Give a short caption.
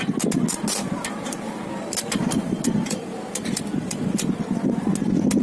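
Irregular sharp crackling snaps of electric arcing as a welding electrode touches steel, powered from the mains through a homemade salt-water bucket current limiter now strengthened with about 100 g of salt.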